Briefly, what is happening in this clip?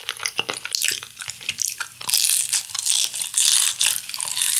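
Crunching bites and chewing of crispy Kyochon Honey Combo fried chicken, one crackly bite after another.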